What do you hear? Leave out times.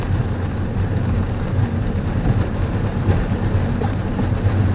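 Steady low hum of a car heard from inside the cabin as it rolls slowly on wet pavement, with a few faint ticks.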